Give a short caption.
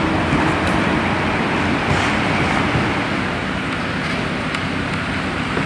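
Indistinct voices over a steady rushing background noise, with no clear strikes or rhythm.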